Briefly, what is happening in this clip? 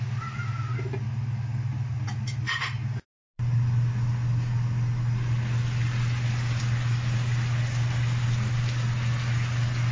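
Braised eggplant and pork belly in sauce simmering and bubbling in a nonstick wok, over a steady low hum.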